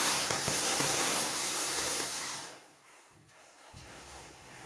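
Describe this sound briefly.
A chain of burning matchsticks.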